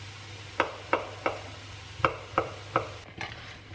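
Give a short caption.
Kitchen knife slicing small gherkins (cornichons) on a wooden cutting board.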